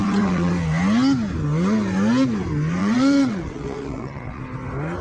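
Snowmobile engine revving up and down with the throttle, its pitch rising and falling four times in quick succession, then dropping back to a quieter, lower run about three and a half seconds in.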